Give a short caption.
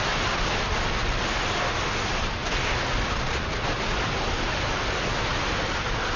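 Falcon 9 Block 5 rocket's nine first-stage Merlin engines burning in the climb shortly after liftoff.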